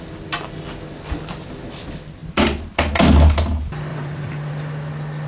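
An interior door being opened and shut: a latch click, then a few sharp knocks and a thud of the door closing about two and a half seconds in. After that a steady low hum.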